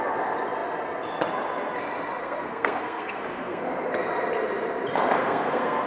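Badminton rackets striking a shuttlecock in rallies: several sharp strokes about a second or so apart, over a steady background of noise from the many players on the courts.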